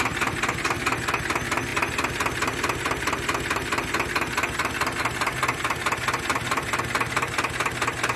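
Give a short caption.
Turbocharged diesel engine of a Swaraj 724 tractor idling steadily, heard up close in the engine bay with an even, rapid chugging pulse.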